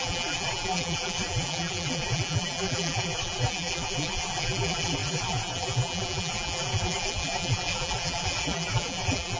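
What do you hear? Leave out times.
Steady whirring hum of a bathroom exhaust fan running, even and unchanging.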